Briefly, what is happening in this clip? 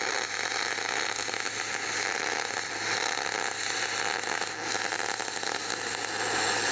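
MIG welding arc from a push-pull gun laying a bead on aluminum with 0.047-inch 4043 aluminum wire. The arc gives a steady crackling hiss over a low hum that does not let up.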